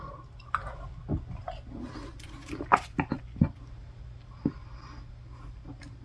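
A person chewing a mouthful of a hard, glazed pie crust: faint, scattered small crunches and clicks, most of them bunched about three seconds in.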